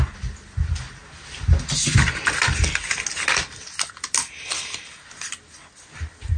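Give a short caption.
Stampin' Up! Mini Cut & Emboss die-cutting machine being hand-cranked.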